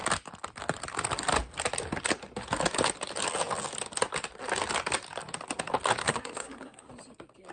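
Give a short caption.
Rigid clear plastic blister packaging being flexed and handled, crackling and clicking in a rapid, irregular run.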